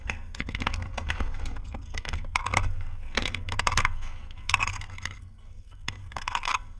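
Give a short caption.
Budgerigars at close range, their beaks and claws making a steady run of clicks, taps and scrapes against the camera and the cage wire.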